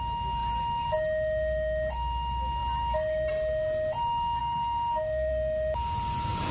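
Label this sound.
level crossing alarm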